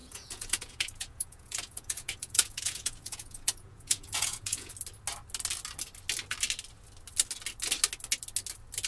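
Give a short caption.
Glass debris tinkling and clinking: a dense, continuous patter of small sharp clicks, over a low steady rumble.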